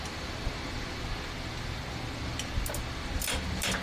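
Hand tools and spark plugs clicking against metal while plugs are changed on an engine, a few sharp clicks in the second half with the two loudest about a third of a second apart, over a faint steady hum.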